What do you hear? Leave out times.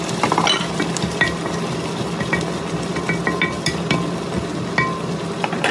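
Pumpkin, onion and green beans sizzling in a nonstick wok, stirred with a wooden spatula that scrapes and taps against the pan.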